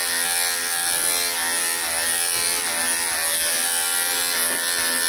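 Cordless electric pet clippers running with a steady buzz as the blade shaves a Persian cat's matted, pelted coat down close.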